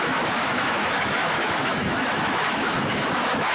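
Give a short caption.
Seawater breaking over a ship's deck in heavy seas: a steady loud rush of spray and water.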